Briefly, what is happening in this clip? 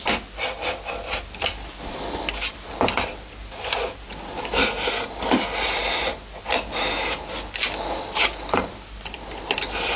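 Utility knife blade cutting and scraping along the edge of a wooden panel, trimming transfer paper: irregular scratchy strokes with short sharp clicks.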